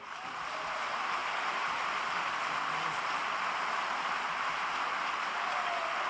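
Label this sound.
applause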